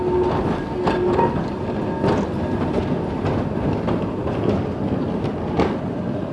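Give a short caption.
Historic Ringhoffer two-axle tram with its trailer car passing close on street track, wheels clattering over the rails with several sharp clicks from the rail joints.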